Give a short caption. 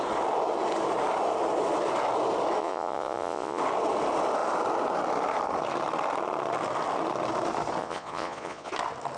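Skateboard wheels rolling over asphalt, a steady loud rumble with an occasional sharp click.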